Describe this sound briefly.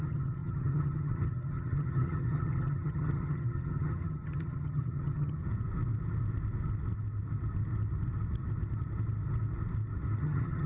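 Steady wind rush and rumble on a handlebar-mounted camera's microphone while riding a road bike at speed, mixed with tyre noise on tarmac.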